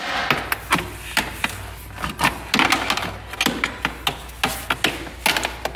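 Irregular clicks and knocks of braided airbrush hoses and their metal quick-disconnect fittings being handled and rattled against the hard plastic tool case.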